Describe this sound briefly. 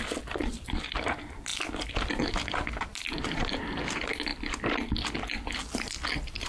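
Close-miked biting and chewing of a glazed doughnut filled with mugwort whipped cream.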